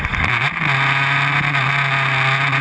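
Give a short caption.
Onboard sound of a Yamaha R1's inline-four engine at racing speed, with wind rushing over the microphone.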